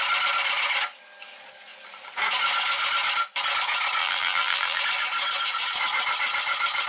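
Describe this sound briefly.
Japanese handsaw cutting into a laminated softwood block in quick, continuous strokes, a dense rasping scrape.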